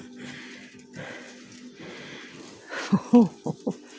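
Low indoor shop ambience with a faint steady hum that stops about two seconds in, then a short burst of a person's voice about three seconds in.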